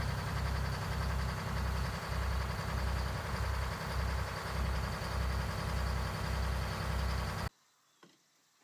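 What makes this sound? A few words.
diesel engine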